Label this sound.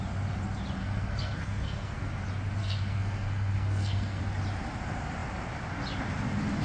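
vehicle engine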